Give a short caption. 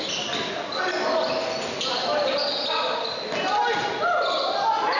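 Basketball game in a large covered court: indistinct voices of players and onlookers calling out over one another, with a ball bouncing on the court.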